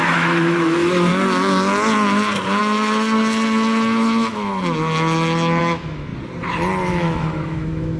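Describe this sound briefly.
Citroen Saxo rally car's engine revving hard and dropping back again and again as it accelerates and brakes through a tight course, with tyres squealing in the turns.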